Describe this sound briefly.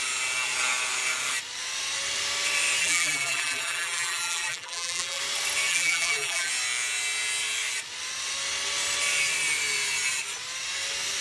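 Handheld angle grinder with a cut-off disc cutting through a metal pipe: a loud, continuous grinding screech, the motor's pitch dipping and recovering several times as the disc bites into the metal, with a few sharp clicks early in the cut.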